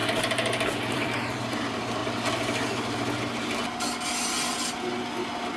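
Horizontal metal-cutting bandsaw running, its blade cutting through a steel exhaust-tubing donut with a steady rasping hiss. A low hum under it stops about three and a half seconds in.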